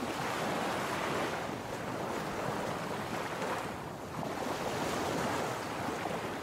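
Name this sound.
sea waves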